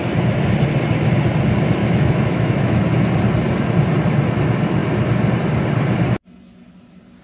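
Stainless-steel food dehydrator's rear fan running with a steady, low hum and airflow, cutting off suddenly about six seconds in.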